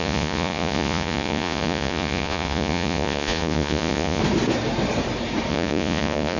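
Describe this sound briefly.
Indian Railways passenger train running, heard from an open coach doorway: steady running noise with wheels clattering over the rail joints.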